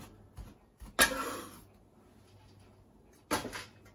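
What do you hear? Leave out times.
Knife chopping parsley on a cutting board.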